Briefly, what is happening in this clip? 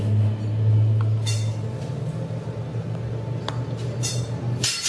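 Metal parts clinking against each other over the steady low hum of a running workshop machine motor.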